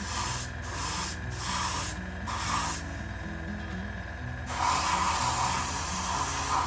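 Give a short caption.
Airbrush spraying paint, a hiss of air and paint turned on and off at the trigger.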